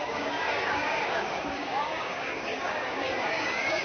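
Crowd chatter: many people talking at once, a steady babble of voices.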